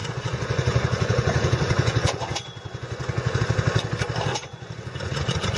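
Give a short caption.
Small gasoline engine driving a gold dredge's high-pressure water pump, running with a rapid low putter; its level dips and swells a few times.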